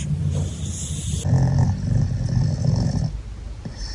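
A pug snoring softly, a low rasping breath that swells about one and a half seconds in and lasts nearly two seconds.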